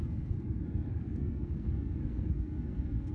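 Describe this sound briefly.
Boeing 787 on its takeoff roll and liftoff, heard inside the cabin: a loud, steady low roar of the jet engines at takeoff power and runway rumble, with a faint steady whine above it.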